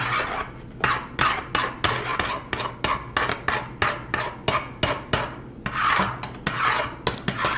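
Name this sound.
spoon scraping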